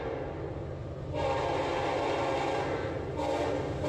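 Norfolk Southern freight locomotive's air horn sounding for a grade crossing as the train approaches. A louder blast starts about a second in and is broken by two short gaps near the end, over a steady low engine rumble.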